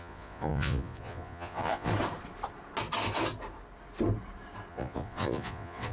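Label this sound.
power tool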